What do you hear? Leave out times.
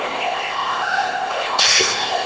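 Voices of a crowd talking in a large hall.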